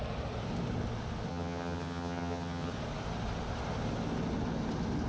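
Claas combine harvester running steadily as it cuts and threshes rapeseed, a constant machine noise with a low engine hum.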